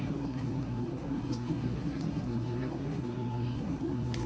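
A steady low hum throughout, with a few short crisp clicks near the end as teeth bite into the casing of a garlic smoked sausage link.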